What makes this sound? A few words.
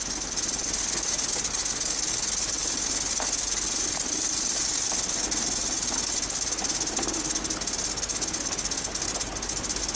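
rattlesnake rattle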